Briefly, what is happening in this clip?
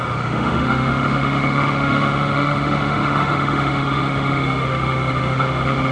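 ATV engine running while riding, its note dropping and rising several times as the throttle is eased off and opened again.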